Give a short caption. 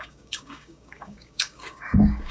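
Close-miked chewing of a mouthful of burger: wet mouth clicks and smacks.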